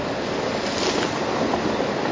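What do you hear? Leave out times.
Opel Combo Cargo 4x4 van with its 130 hp diesel driving slowly over a dirt track, heard from outside: a steady engine and rolling noise.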